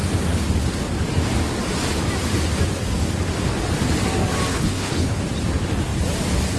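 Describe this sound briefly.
Steady rush of water churned along the hull of a moving ferry, with wind buffeting the microphone.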